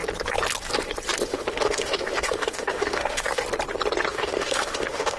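Close-miked chewing and wet mouth sounds from eating a toasted wrap, sped up to three times normal speed, making a rapid, irregular run of sharp clicks.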